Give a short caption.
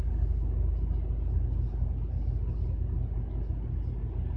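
Steady low rumble of a running city bus, heard from inside the passenger cabin.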